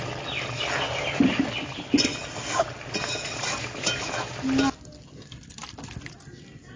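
Metal ladle stirring and scooping thick cauliflower curry in an aluminium cooking pot, with a few sharp knocks of the ladle against the pot over a sizzling haze. The sound cuts off suddenly about four and a half seconds in, leaving only faint clicks.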